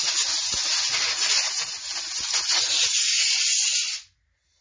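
Compressed-air blow gun hissing steadily as it cleans debris off transmission parts, then cutting off suddenly about four seconds in.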